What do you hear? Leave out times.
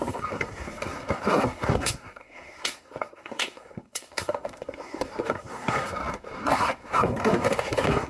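Handling noise: scattered clicks and knocks, with stretches of rustling, as toys and packaging are moved about on a table.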